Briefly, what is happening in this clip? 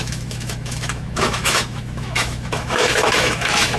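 Cardboard card boxes and foil-wrapped card packs being handled and opened: irregular crinkling, tearing and small taps and clicks, with a faint steady low hum underneath.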